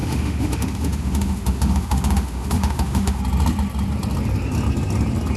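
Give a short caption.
Dirt-track race car engines with open exhausts running loud and revving, the sound steady throughout.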